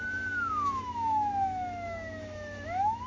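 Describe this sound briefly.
Ambulance siren in a slow wail.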